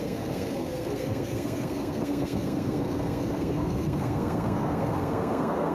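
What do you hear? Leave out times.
Outboard motor of a coaching launch running steadily underway, with steady wind and water noise.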